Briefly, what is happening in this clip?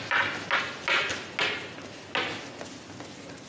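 Baralho cigano cards being handled on a tabletop.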